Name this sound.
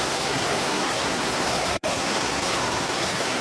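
rain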